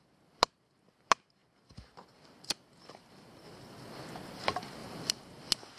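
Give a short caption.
Irregular sharp wooden clicks and snaps from kindling being worked by hand and with a knife.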